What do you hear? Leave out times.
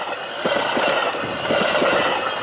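Metra commuter train's bilevel passenger cars passing close at speed through drifted snow: a rapid run of wheel clicks and knocks over the rail joints, with high wavering squeal from the wheels.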